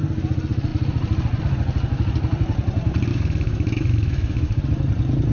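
Motorcycle engine running close by: a steady, low, rapid putter, with a brief clatter a little past halfway.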